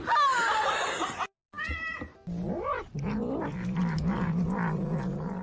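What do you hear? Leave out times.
A domestic cat growling low and steady while it eats.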